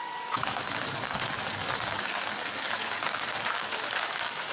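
Rain pattering on a tarp overhead, a dense crackle of drops that starts abruptly about half a second in. Before it there is a faint steady tone.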